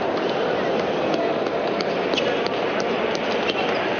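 Table tennis hall ambience: a steady babble of many voices, with sharp clicks of balls striking tables and bats from the matches around, several a second and thicker in the second half.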